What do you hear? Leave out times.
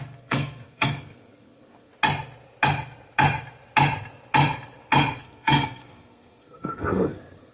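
Hammer blows driving a wedge into the saw kerf of a pine log, opening the cut to free a pinched bandsaw-mill blade so the carriage can be backed out: six strikes, a pause.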